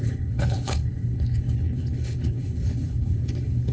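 Pokémon trading cards being handled and slid against one another: short soft flicks and rustles of card stock, the sharpest at the start and about a second in, over a steady low hum.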